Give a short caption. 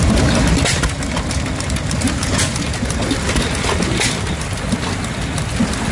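Small antique gas engine running a domestic water pump, with sharp firing pops at uneven intervals over a steady low rumble, and water from the pump splashing into a tank.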